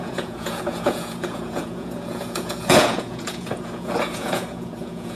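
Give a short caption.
Toy blaster packaging being handled as a scope is pulled out of the box: a few short crackles and scrapes of plastic and cardboard.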